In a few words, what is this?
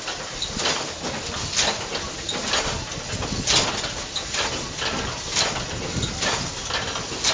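printing press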